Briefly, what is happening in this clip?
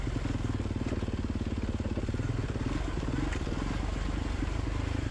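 Enduro motorcycle engine running as the bike is ridden, its pitch wavering up and down over a dense low rumble.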